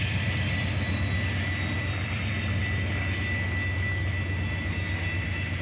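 Canadian Pacific freight train rolling through a level crossing: a steady low rumble of boxcars passing, with a thin steady high-pitched tone over it.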